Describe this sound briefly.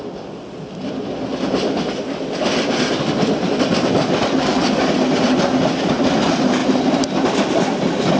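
An NS Sprinter electric multiple unit passing on the tracks.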